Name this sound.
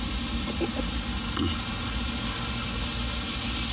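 cat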